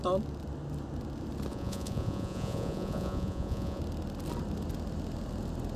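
Steady engine hum and road noise from the vehicle carrying the camera, holding an even speed on paved road.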